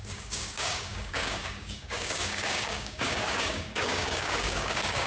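Plastic jewelry packets and a plastic mailer bag crinkling and rustling as they are handled, in short irregular crackles that turn almost continuous about three and a half seconds in.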